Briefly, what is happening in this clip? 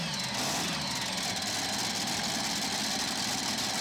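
Pulling tractor's racing engine running loudly at a fast idle.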